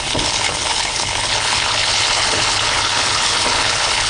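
Chicken pieces and sliced onions sizzling in hot olive oil in a stainless steel sauté pan: a steady frying hiss that grows a little louder about one and a half seconds in, with a few light knocks of a wooden spatula against the pan.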